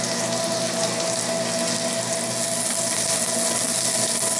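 A spice-coated chicken breast sizzling steadily in a lightly oiled pan over a gas burner, with fine crackles through the hiss as it sears on one side. A faint steady hum sits underneath.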